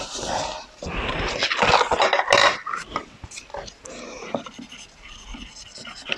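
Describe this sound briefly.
Paper and greyboard being handled and smoothed by hand on a cutting mat, with rustling and rubbing bursts. Scattered light taps and clicks run through it.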